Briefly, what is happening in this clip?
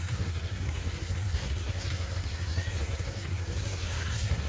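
Outdoor field ambience: a steady low hum.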